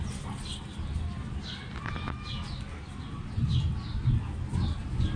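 Small birds chirping repeatedly, short falling chirps about two a second, over a low rumble. A single sharp tap a little over one and a half seconds in.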